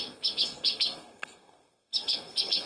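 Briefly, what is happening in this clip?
A bird singing the same phrase over and over.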